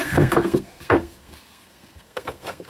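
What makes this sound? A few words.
cordless drill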